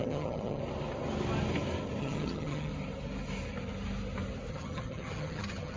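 An engine running steadily at a constant speed, with a few light knocks of boots on wooden planks.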